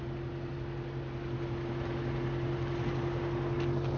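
Steady low mechanical hum of an idling engine, with a constant drone, growing slowly louder.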